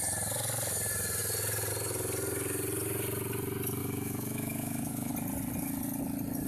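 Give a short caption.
Quad (ATV) engine running under thumb throttle.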